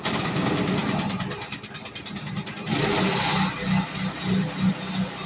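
Predator 212 single-cylinder four-stroke engine, pull-started and running with a fast, even pulsing, driving a long-tail shaft with a home-made flat metal prop. About two and a half seconds in it grows louder and harsher, then settles into a steady throbbing run.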